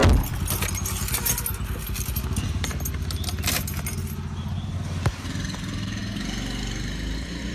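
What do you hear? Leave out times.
Car keys jangling on their ring while the ignition key is turned on and off over and over in a Toyota Fortuner's ignition lock.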